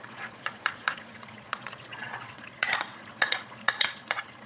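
Irregular clicks and knocks of a spoon and spatula against a bowl and cooking pot as whisked yogurt is added to mutton cooking in its juices, over a faint sizzle from the pot.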